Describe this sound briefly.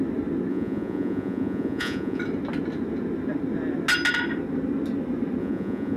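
Scattered sharp hammer blows on a chisel driven into red-hot horseshoe steel on a Hay-Budden anvil, punching a slot.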